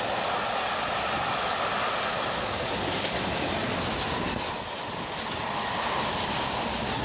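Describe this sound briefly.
Covered car-carrier wagons of a freight train rolling past close by, a steady loud rush of wheel and rail noise with dense clicking of wheels over the track.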